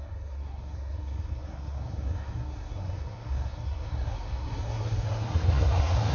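EMD F40PH-3C diesel locomotive approaching, its engine rumble and wheel noise growing steadily louder as it nears.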